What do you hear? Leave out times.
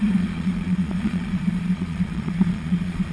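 Classic air-cooled VW Beetle driving at a steady speed, heard from a camera mounted on the car's body: a steady drone of engine and tyres under wind and road noise.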